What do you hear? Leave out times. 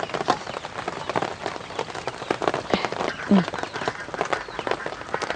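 Hot oil sizzling with dense, irregular crackling as ainaas (madakku), folded maida-dough pastries, deep-fry. The pastries have turned golden and are nearly done.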